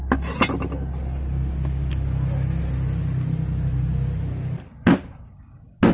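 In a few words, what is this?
knife chopping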